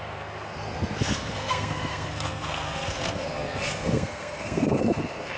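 Losi Promoto-MX RC dirt bike's electric motor whining as it rides over asphalt, its pitch rising in the second half. A few light knocks and one low thump about four and a half seconds in.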